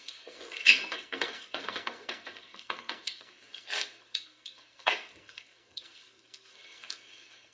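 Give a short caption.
Hands mixing rice and curry and scooping it from steel plates.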